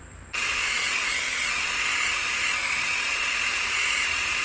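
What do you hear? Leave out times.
Hot-air plastic welding gun running, a steady blowing hiss.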